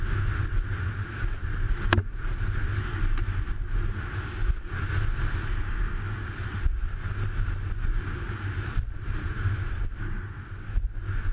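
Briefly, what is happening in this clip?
Mountain bike riding fast down a rough dirt trail: a continuous rush of wind and tyre noise with a low rumble, broken by frequent sharp knocks and rattles from the bike over bumps.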